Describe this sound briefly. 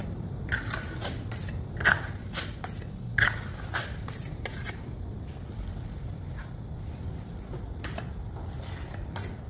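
Steel plastering trowel scraping plaster compound onto drywall in many short strokes.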